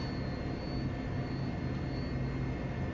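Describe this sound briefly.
Steady mechanical hum of a convenience store's interior, a constant drone with several steady tones and a few faint clicks.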